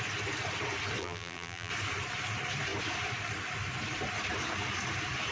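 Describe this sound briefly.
Sauce with chicken feet simmering in a wok over a gas burner: a steady bubbling hiss with small scattered pops, as the liquid is cooked down.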